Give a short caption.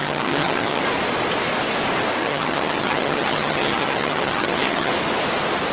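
Steady hiss of recording noise, with a few faint, soft swishes from a fluffy powder brush being swept across the face.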